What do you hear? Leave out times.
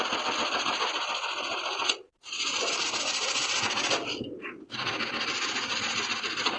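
Rusty steel handsaw blade being scrubbed by hand with an abrasive block and brush to clean off rust.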